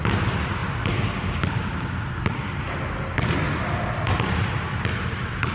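Basketballs bouncing on a hardwood gym floor: single sharp bounces at irregular intervals, about one a second, over a steady low room rumble.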